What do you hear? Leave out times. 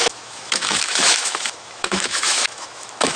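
Old wooden logs and branches being pulled from a pile and tossed aside, landing with about a dozen sharp wooden knocks at irregular intervals, with rustling of the leaf-littered forest floor in between.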